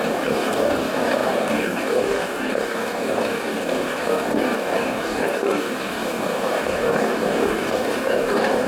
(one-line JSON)
{"title": "phasing water drain Tomar, Portugal", "date": "2013-04-15 08:48:00", "description": "a small under water channel brings water into a fountain", "latitude": "39.60", "longitude": "-8.42", "altitude": "133", "timezone": "Europe/Lisbon"}